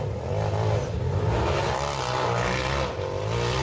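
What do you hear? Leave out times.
UTV engines revving hard and rising and falling in pitch as a side-by-side works up a steep rock climb, over the chatter of spectators' voices.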